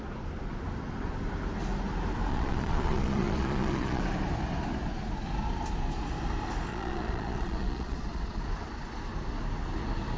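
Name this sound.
bus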